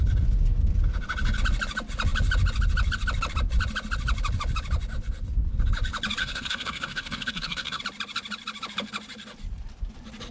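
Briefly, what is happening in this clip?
Hand frame saw cutting down into a square wooden post: a steady rasp of back-and-forth saw strokes through the wood, broken by a few short pauses.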